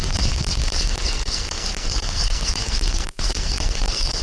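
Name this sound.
eagle chick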